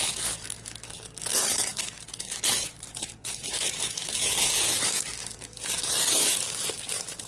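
Crinkly packaging being handled, rustling and crinkling in several bursts with short pauses between.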